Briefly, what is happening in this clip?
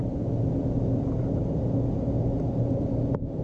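A machine running with a steady, low hum.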